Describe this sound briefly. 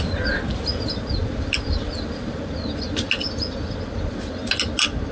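A handful of sharp clicks and knocks at irregular intervals.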